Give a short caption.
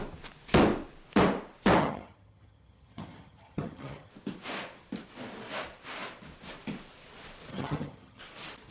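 A man's heavy footfalls on a floor.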